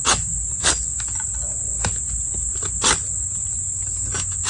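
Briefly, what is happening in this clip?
A machete blade clicking and scraping against a thin wooden stick as it is whittled.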